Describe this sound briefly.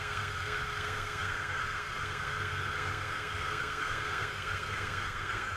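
Small minibike engine running under way, filmed from a camera on the bike, with a heavy low rumble of wind on the microphone.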